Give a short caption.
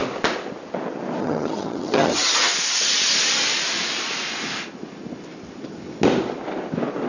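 Fireworks going off: many sharp bangs of aerial bursts at irregular intervals, over a continuous rumble of more fireworks further off.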